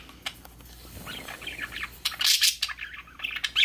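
Pet budgerigar singing: a fast, chattering warble of high chirps, loudest in a burst a little past halfway and again near the end.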